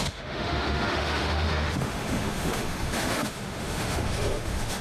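Steady outdoor background noise with a low rumble, like vehicles and activity nearby, broken by a few short knocks. The rumble is the noise of people moving in across the street.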